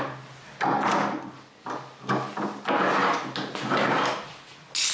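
Orange-handled bar clamps being loosened and slid off the edge of a wooden workbench: a run of short scraping, rattling handling sounds as the clamp jaws move along their bars, then a sharp click about five seconds in.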